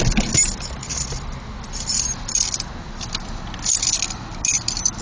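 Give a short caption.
Keys jangling amid small clicks and rattles of handling inside a car.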